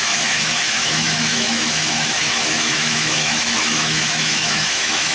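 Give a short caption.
Aquarium air pump and filter running: a steady watery hiss with a low hum underneath that swells and fades.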